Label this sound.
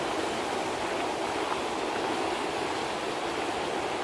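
water chute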